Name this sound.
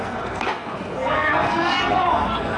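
catcher's mitt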